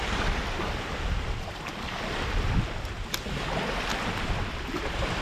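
Wind buffeting the microphone over a steady rushing noise, with a sharp click about three seconds in.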